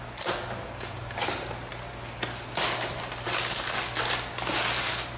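A cardboard cracker box being opened and the plastic sleeve inside handled: a few separate clicks and taps, then crinkling of plastic from about halfway in, over a steady low hum.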